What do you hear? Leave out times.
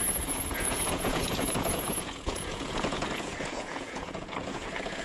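Mountain bike rattling and clattering as it bumps down a steep, rough dirt track, with a steady rush of noise and many sharp knocks from the frame and tyres over the uneven ground.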